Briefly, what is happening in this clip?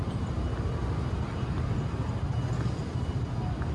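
Steady low rumble of city street traffic, with a faint steady hum running through it.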